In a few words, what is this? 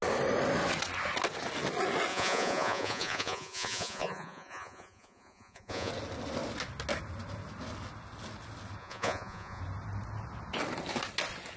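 skateboard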